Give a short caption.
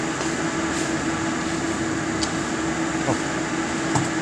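Kitchen range hood exhaust fan running with a steady hum.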